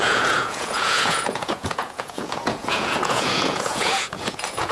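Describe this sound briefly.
Footsteps, rustling and small knocks of handling as a delivery bag is worked through to take out an order.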